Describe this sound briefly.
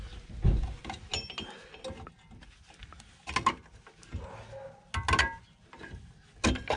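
Metal-on-metal clicking and clanking of pliers against rear drum brake shoes, springs and hold-down pins of a Ford Transit MK6 as the shoes are taken off the backing plate, with a couple of heavier knocks.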